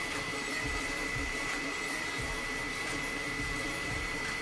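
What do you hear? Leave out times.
Elegoo FDM 3D printer at work mid-print, its print head moving over the bed: a steady high whine over a constant mechanical hum.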